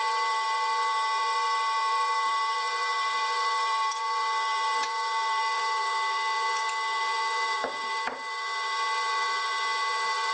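Electric lathe motor, run from a variable-frequency drive, giving a steady whine made of several tones. In the second half a few sharp clicks and knocks come from a wrench tightening the bracket bolt that locks the motor mount, which is done to stop the motor moving around and cut vibration.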